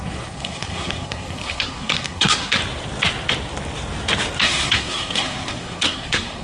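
Dry sticks clicking and cracking in irregular sharp knocks and snaps as thin branches are pushed and woven between the upright stakes of a hedge, the loudest cracks in the middle of the stretch.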